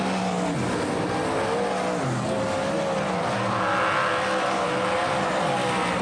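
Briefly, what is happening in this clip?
Engines of a pack of winged dirt-track race cars racing together, several overlapping engine notes rising and falling in pitch as the cars accelerate and back off around the oval.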